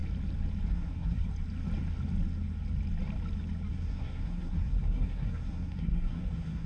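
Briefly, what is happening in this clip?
Muffled underwater noise of a swimming pool, heard through a submerged camera: a steady low rumble with faint water gurgling and sloshing above it.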